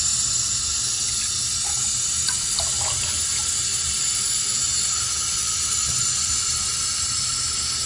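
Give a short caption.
Tap water running steadily into a sink basin.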